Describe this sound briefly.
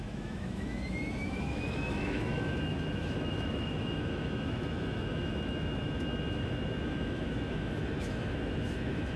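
Airbus A321's CFM56 turbofan engines heard from inside the cabin, spooling up to takeoff thrust.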